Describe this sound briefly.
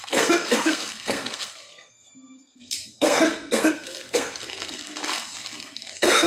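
A man coughing hard in several loud bursts, over the rustling and crinkling of a plastic bag being cut open and its wrapping crumpled and pulled apart.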